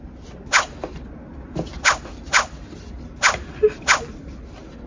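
A series of six short, sharp clicks, irregularly spaced over about three and a half seconds.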